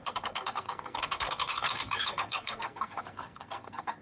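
Young red squirrels chattering in complaint: a fast, even rattle of sharp clicks, about ten a second, loudest in the middle and thinning toward the end.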